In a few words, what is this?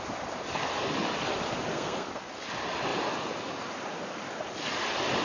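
ocean waves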